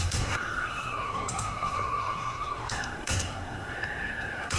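Computer keyboard keystrokes: a quick run of typing, then single key presses about two and a half seconds in and again near the end. A faint, drawn-out wavering call sounds twice in the background.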